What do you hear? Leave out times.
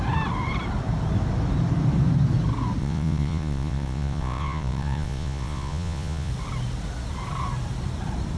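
A flock of large birds calling in flight overhead: many short, repeated calls overlapping one another throughout, over a steady low rumble.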